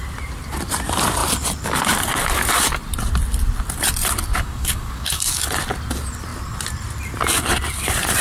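Small hand trowel digging and scraping soil out of a pocket cut into a plastic pond liner, with the liner sheet crinkling and rustling, in irregular scratchy bursts and sharp clicks.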